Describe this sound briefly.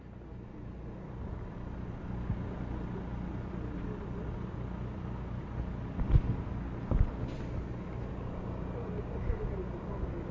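A steady low mechanical hum, like an idling engine.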